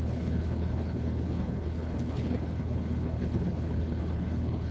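Steady low hum in the room, with faint light scratches and rustles of pencil and tape measure on pattern paper about two seconds in.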